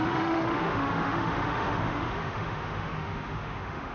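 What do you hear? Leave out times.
Audi R8 V10 Plus's naturally aspirated V10 under hard acceleration, heard from inside the cabin.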